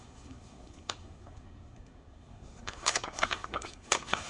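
Clear plastic film covering a diamond painting canvas rustling and crackling as it is handled. One click about a second in, then a quick run of short crackles from about three seconds in.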